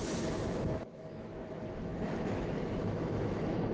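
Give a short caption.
New York City subway train running into the station with a loud, steady rumble of wheels on rail.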